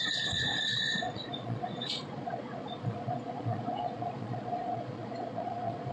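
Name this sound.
drinking straw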